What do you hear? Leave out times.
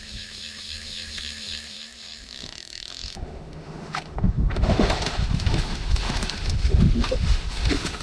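Fishing reel being cranked as a hooked fish is reeled in.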